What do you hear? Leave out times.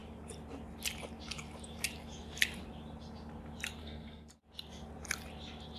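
Close-up eating sounds: a person chewing and crunching fried potato chips, with irregular crisp crunches and softer mouth noises, over a steady low hum.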